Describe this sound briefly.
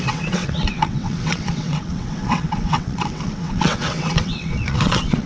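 Handling noise from work inside an outdoor AC condenser unit: irregular clicks, taps and rustles as hands move among the compressor's wiring and the dry leaves around it.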